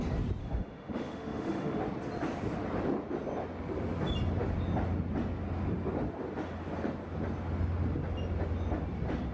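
LIRR C3 bilevel coaches of a diesel push-pull train rolling past, with wheels clicking over rail joints and a few brief high squeaks. A low steady drone swells from about three and a half seconds in.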